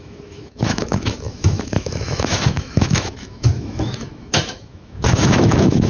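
Close, irregular rustling of bedding with many small crackles and knocks, starting about half a second in, pausing briefly, then a longer, denser stretch of rustling near the end.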